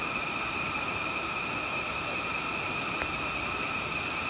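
Steady, unbroken high-pitched drone of forest insects, with a single faint click about three seconds in.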